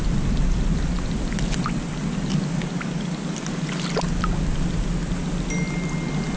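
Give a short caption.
Water lapping and trickling beside a kayak.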